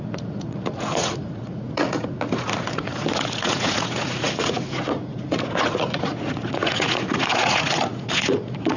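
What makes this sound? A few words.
card pack wrapper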